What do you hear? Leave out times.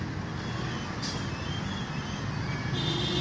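Steady low rumble, like an engine running nearby.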